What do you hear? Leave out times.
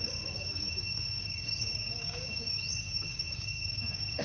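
Steady high-pitched drone of insects.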